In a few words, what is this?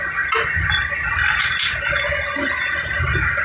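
metal parts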